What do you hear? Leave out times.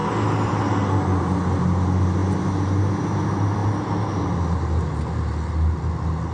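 Fire trucks pulling out on an emergency call, their diesel engines running loud and steady.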